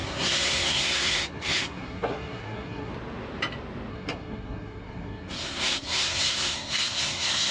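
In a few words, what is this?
power tool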